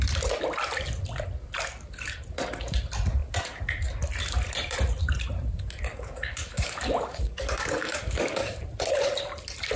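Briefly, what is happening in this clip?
Goldfish splashing at the pool surface as they snatch floating pieces of bread: a run of irregular small splashes and drips, with a low rumble coming and going underneath.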